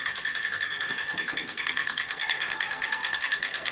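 A battery-operated toy elephant drummer rapidly beating its drum, about a dozen strokes a second, with a steady high tone running through the beat.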